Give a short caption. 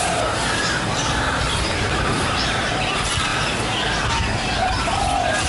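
Doves cooing in short rising-and-falling calls, with smaller birds chirping.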